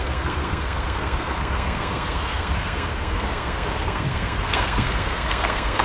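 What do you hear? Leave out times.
Steady wind noise on the microphone over the flow of a shallow, stony river.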